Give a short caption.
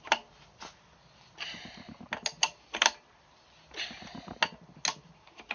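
Scattered, irregular metallic clicks and ticks of wrenches working the nut of an ATI damper installer tool, pressing a harmonic damper onto the crankshaft snout.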